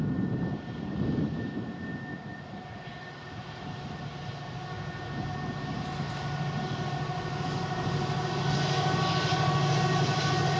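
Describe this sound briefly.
Colas Rail Class 70 diesel-electric locomotive hauling a container freight train.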